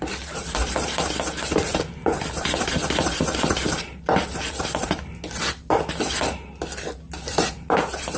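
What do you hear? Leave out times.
A metal spoon stirring thick flour-and-egg batter in a stainless steel bowl.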